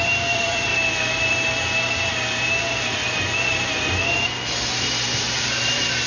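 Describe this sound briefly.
Power drill running steadily as it scrubs an engine cylinder head.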